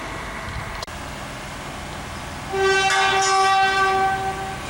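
A horn sounds one steady, single-pitched blast for about two seconds, starting a little over two seconds in, over a steady background noise.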